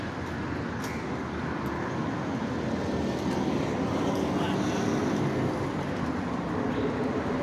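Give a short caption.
Outdoor street ambience: a steady hum of road traffic with engines of vehicles passing on a city road.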